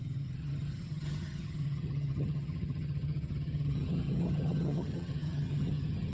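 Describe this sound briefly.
Triumph Scrambler 400 X's liquid-cooled single-cylinder engine pulling away and riding past with a pulsing exhaust note.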